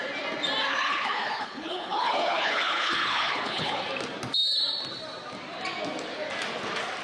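A basketball bouncing on a gym floor amid spectators' voices in a large gymnasium. About four seconds in comes one short, sharp referee's whistle, which stops play for a foul.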